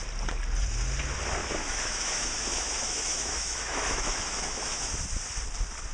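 Range Rover 4.6 V8 wading through a deep muddy puddle: water rushing and splashing along the bodywork, with wind buffeting the microphone over a low engine rumble. The engine note rises briefly about a second in.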